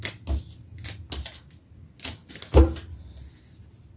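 Gilded Tarot cards being gathered and handled on a tabletop: a series of light clicks and taps of card on card and card on table, with one heavier knock a little under three seconds in.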